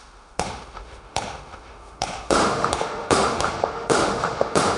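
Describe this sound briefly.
A Fantastic Fireworks Temple of Stars 40-shot multishot firework cake firing shot after shot.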